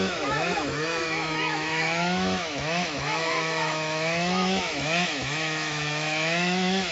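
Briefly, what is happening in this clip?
Two-stroke chainsaw cutting a log.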